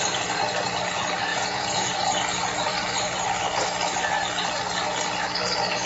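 Aquarium filter running: a steady trickle of moving water over a low, even hum.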